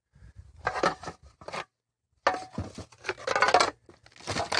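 Rummaging through a heap of rusted tin cans and debris: cans scraping and clattering against each other with papery crinkling, in three bursts of about a second each with short pauses between.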